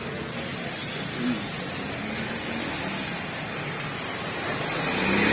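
Road traffic noise: a steady hum of passing vehicles, with an engine growing louder near the end as a vehicle comes closer.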